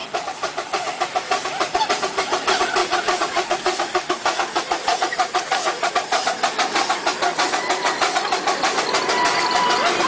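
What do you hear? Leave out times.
Miniature steam locomotive working a full passenger train.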